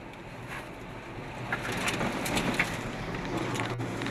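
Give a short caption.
In-cabin driving noise of a Ford EcoSport diesel on the move.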